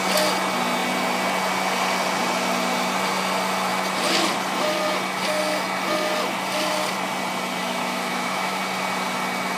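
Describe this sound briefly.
Bukobot 3D printer running fast print moves: its stepper motors give short pitched tones at a few different pitches that start and stop as the print head changes direction, over a steady hum.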